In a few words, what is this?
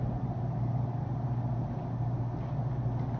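machine hum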